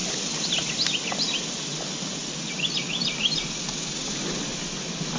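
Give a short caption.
Outdoor ambience: a steady high hiss of insects.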